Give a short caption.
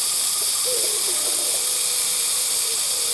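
Harbor Freight mini-mill running.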